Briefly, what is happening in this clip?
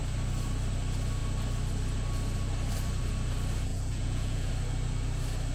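A steady low mechanical hum, like a motor running, unchanging throughout.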